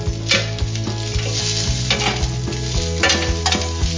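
Turkey sausages sizzling on a hot ribbed griddle pan while metal tongs turn them, with a few sharp clicks and scrapes of the tongs against the pan.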